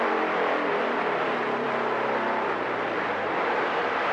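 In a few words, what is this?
dyno wheel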